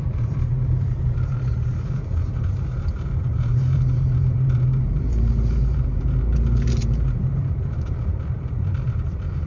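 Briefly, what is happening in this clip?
Steady low rumble of a vehicle's engine and tyres on a snow-covered road, heard from inside the cabin while driving slowly.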